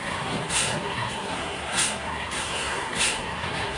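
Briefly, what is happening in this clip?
Sawmill running as it cuts a large trembesi (rain tree) log. Its low motor note rises and falls with the load, over a steady hiss and a run of sharp ticks.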